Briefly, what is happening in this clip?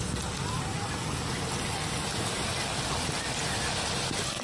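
Sliced onions frying in hot oil in a steel kadai, a steady sizzle.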